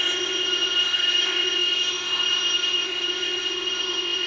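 Ryobi 18V ONE+ cordless battery compressor running under load as it pumps air into an inflatable paddleboard nearly at full pressure: a steady, even-pitched motor hum. There is one brief click about one and a half seconds in.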